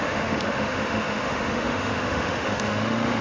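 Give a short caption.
BMW R1200GS Adventure's boxer-twin engine running on a mountain descent, its revs rising and falling several times with the throttle and gear changes.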